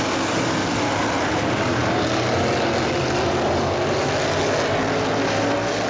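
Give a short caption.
Several race car engines running together in a field circling an oval track: a steady, loud drone with engine pitches wavering up and down as the cars go around.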